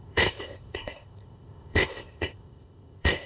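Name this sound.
metal parts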